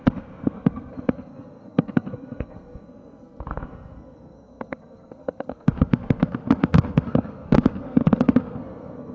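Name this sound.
fireworks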